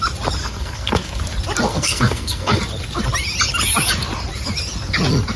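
Gray langur troop crowding in to be fed, making short scattered calls and small scuffling sounds.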